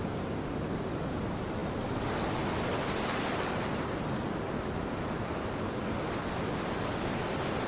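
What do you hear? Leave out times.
Ocean surf.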